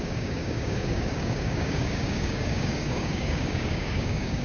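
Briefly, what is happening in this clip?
Fast-flowing stream water rushing steadily.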